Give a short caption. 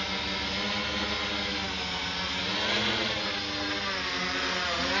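Small quadcopter's electric motors and propellers whining in a low hover.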